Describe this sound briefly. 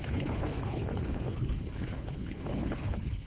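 Mountain bike rolling fast down a rocky gravel trail: tyre rumble over loose stones with frequent sharp clicks and rattles from the bike, under steady wind rush on the helmet camera's microphone.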